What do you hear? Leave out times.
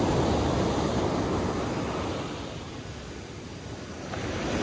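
Sea waves breaking.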